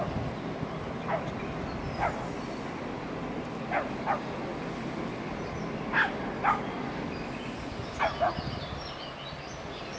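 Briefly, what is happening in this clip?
Short, sharp animal calls, about fifteen of them at uneven intervals, over a steady background noise.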